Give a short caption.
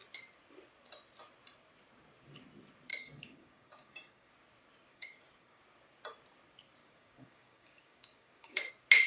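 Metal fork and spoon clinking and scraping on a plate while the last of a meal is gathered up: scattered sharp clinks.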